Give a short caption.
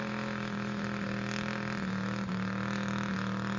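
Engine of a square-body Chevrolet pickup running hard at high revs while stuck in a mud bog, its wheels spinning. The engine note holds high, dropping briefly and climbing back again several times as it strains.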